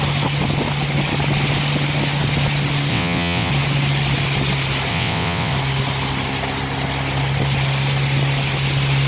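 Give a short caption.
Motorboat engine running with a steady hum.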